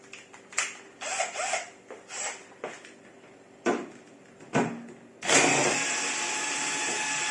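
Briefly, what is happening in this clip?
Clicks and clatter of handling a tool and bit.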